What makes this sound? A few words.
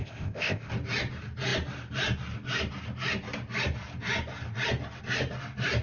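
handsaw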